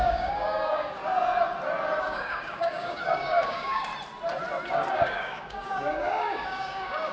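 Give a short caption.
Wrestling crowd voices shouting and calling out.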